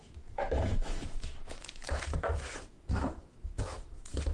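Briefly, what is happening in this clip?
Foil trading-card packs handled and torn open by hand.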